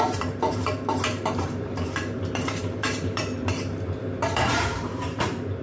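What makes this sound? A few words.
spoon and plate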